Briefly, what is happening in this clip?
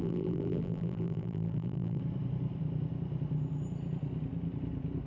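Yamaha MT-09's three-cylinder engine through a Yoshimura R55 slip-on exhaust, running at low revs under a light throttle.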